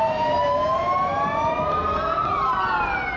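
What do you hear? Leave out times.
Several emergency-vehicle sirens wailing at once, their slow rising and falling tones overlapping, with a low vehicle hum beneath.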